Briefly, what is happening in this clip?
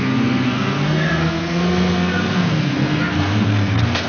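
Engines of several compact demolition-derby cars revving on a dirt track, their pitches rising and falling and overlapping as the cars accelerate, back off and push against each other.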